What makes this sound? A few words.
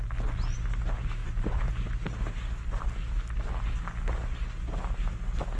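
footsteps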